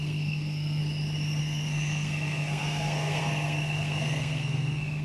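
Otis Gen2 ReGen machine-room-less traction elevator travelling down the hoistway toward the landing: a high thin whine from the machine's drive and motor, rising slightly in pitch and fading out near the end, over a steady low hum.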